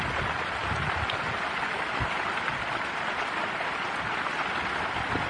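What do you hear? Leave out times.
A dense mass of fish thrashing and flopping in shallow muddy water. It makes a continuous, even patter of small splashes, much like rain, that stays steady throughout.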